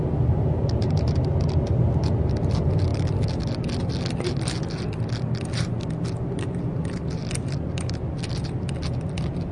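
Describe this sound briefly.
Steady low room hum with many light, scattered clicks and scrapes, like a phone being handled while it is carried around.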